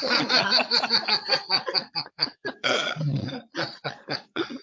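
Several people laughing hard together over a video call, in quick choppy bursts, with a low rough vocal sound about three seconds in.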